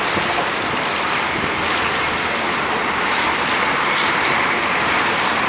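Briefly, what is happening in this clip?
Steady wind buffeting the microphone over open water, with waves washing.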